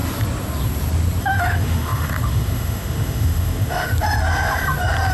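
A rooster crowing: one drawn-out crow beginning about three and a half seconds in that falls slightly at its end, with a shorter call about one and a half seconds in. A steady low hum runs underneath.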